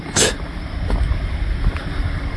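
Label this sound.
animal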